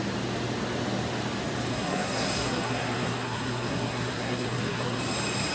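Steady hum and background noise of a large grocery store at the refrigerated meat cases, with a faint high-pitched squeal coming in twice, about two seconds in and again near the end.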